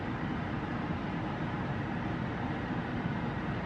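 Steady fan-like rushing noise, even and unchanging, with no separate shaker taps standing out.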